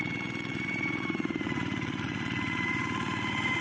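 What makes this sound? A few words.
tractor engine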